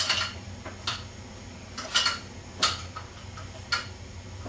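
Light clicks and clacks from a Lean Abs leg machine's pivoting support pad and rubber-band tension arm as it is kicked up and let back down, about once a second.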